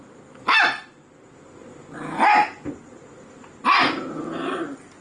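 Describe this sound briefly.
Dalmatian puppy barking.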